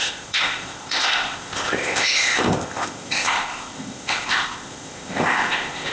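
Irregular sharp metallic clicks and taps, with short scraping sounds between them, from hands and a small tool working the turnbuckles and steel cables of a cable railing as the cables are tensioned and checked.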